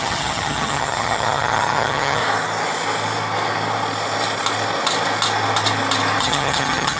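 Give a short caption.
Burner of a 1946 Coleman 530 pressurized liquid-fuel stove running with a steady hiss, fully warmed up and burning a blue flame.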